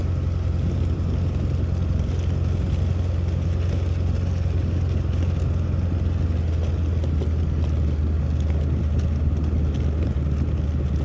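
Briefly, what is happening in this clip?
A vehicle running as it is driven, with a steady low engine drone and wind buffeting the microphone.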